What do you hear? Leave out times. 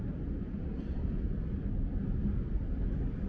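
Subway train running.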